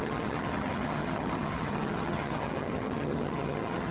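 Irish Rail 22000 class InterCity railcar standing at the platform with its underfloor diesel engines idling, a steady hum under a wash of station noise.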